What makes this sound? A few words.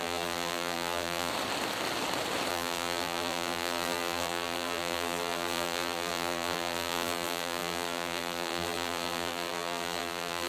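rain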